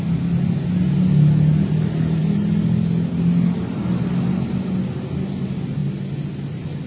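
Low engine drone that swells about a second or two in, then slowly fades.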